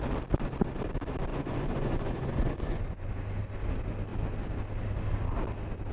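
Motorcycle engine running steadily at road speed, heard from the rider's position, with wind rushing over the microphone. The engine note steps down slightly about halfway through.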